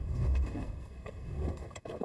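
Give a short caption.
Clinks and knocks of metal tools and parts being handled while a wheel is fitted to a wooden motorcycle frame.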